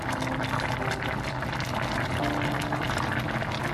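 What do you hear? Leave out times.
Thick spicy chicken stew bubbling at a steady boil in a pot, a dense run of small irregular bubble pops.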